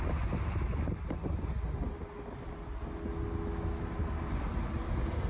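Wind buffeting the microphone and steady road and engine roar from a car at freeway speed, with other cars running alongside.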